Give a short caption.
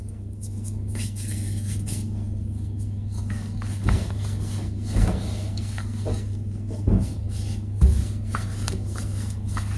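Wooden rolling pin rolling out yeast dough on a floured countertop: irregular soft knocks and thumps as the pin and dough are pressed and shifted, a few of them sharper.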